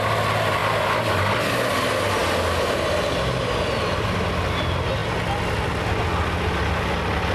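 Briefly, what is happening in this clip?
A street semi truck's diesel engine pulls a weight-transfer sled under heavy load with a loud, steady drone.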